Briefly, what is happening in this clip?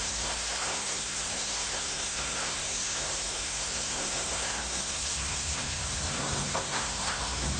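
NSWGR 38 class 4-6-2 Pacific steam locomotive 3801 standing in steam, with a steady loud hiss of escaping steam and a few faint clicks.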